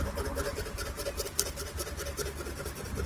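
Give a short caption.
Graphite pencil shading on drawing paper: quick back-and-forth hatching strokes make a faint, steady scratching as tone is laid down over the white areas of the drawing.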